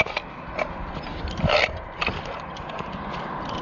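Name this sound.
metal hardware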